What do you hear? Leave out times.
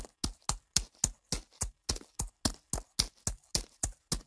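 Footsteps of a person walking fast on dirt ground.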